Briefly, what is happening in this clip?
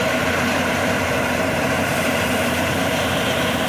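Tractor engine and the thresher it drives running steadily under load as crop is fed in: a continuous, even machine drone.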